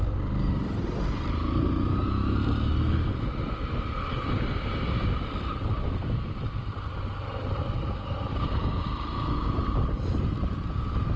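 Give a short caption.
Motorcycle riding along with a steady low rumble of engine and wind.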